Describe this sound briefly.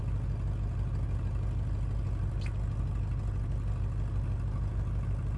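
Steady low rumble of a car, heard from inside the cabin.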